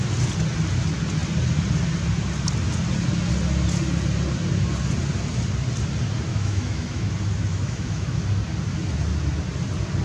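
Steady low rumble of outdoor background noise, with no distinct event apart from a couple of faint ticks near the middle.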